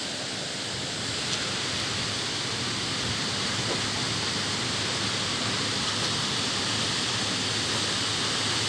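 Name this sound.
storm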